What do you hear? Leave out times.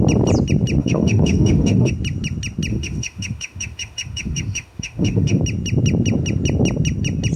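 A sandpiper calling.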